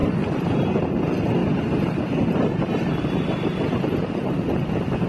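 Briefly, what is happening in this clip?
Steady wind rushing over the microphone of a moving motorbike, with the bike's engine and road noise running underneath.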